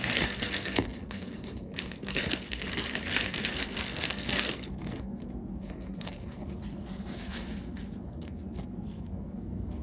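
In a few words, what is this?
packaging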